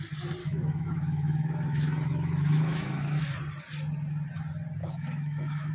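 An engine running with a steady low hum that swells slightly near the middle and dips briefly about three and a half seconds in, with faint scraping sounds over it.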